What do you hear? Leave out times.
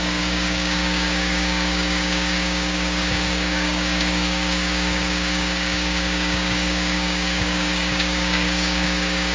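Steady electrical hum made up of several constant tones over a low hiss.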